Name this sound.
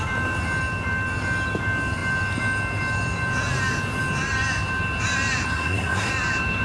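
crow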